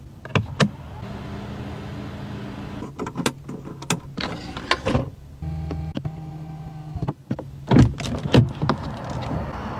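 Clicks of switches and controls in a 2023 Mercedes-Benz C 260 L cabin, with a small electric motor whirring steadily twice for a second or two as the power controls are worked. Two sharp knocks near the end are the loudest sounds.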